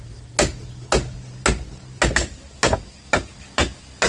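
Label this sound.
wood chopping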